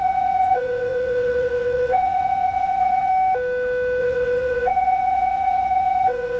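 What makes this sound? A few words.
crossing siren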